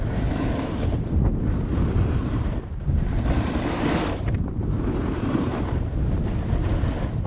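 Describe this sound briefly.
Wind rushing over the microphone while a snowboard slides and scrapes over groomed snow.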